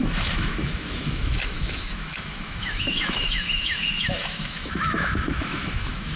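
Wild birds calling and singing against faint outdoor ambience, with two sharp clicks a little under a second apart about one and a half seconds in.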